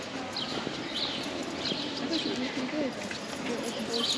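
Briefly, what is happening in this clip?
Indistinct voices of people talking in a cobbled square, with footsteps on the cobblestones.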